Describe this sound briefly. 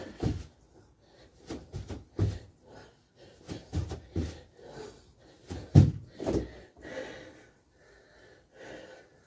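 Hard, heavy breathing with irregular thuds of feet landing and hands dropping to a floor mat during burpee-style exercise: jumping jacks, kick-outs and squats.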